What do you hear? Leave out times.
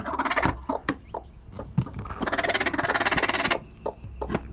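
Broody hen sitting on hatching eggs in a straw nest, making low, pulsed grumbling calls in three bouts, with short clicks and rustles of the straw between them.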